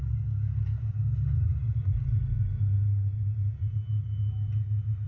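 Deep, steady rumbling drone from a film soundtrack playing on a TV and picked up in the room, with the sound centred in the bass.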